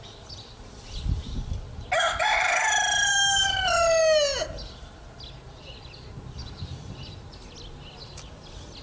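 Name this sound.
rooster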